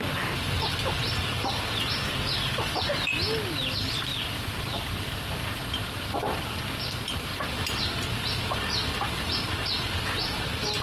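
Chickens clucking and peeping in runs of short, high, falling calls, with now and then a light click of chopsticks against bowls.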